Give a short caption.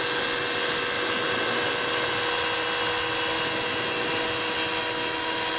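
YN1530 CNC wood turning lathe running, its cutter shaving a spinning wooden blank into a turned spindle: a steady machine whine over the hiss of cutting wood.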